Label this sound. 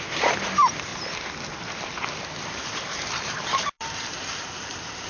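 puppy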